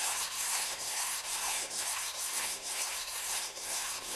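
Wet coarse (blue) diamond sharpening stone pushed forward and back along ice-skate blades clamped in a sharpening jig: a steady rasping scrape, about two strokes a second with a brief dip at each turn of the stroke. This is the first, coarse-grit stage of hand-sharpening the blades.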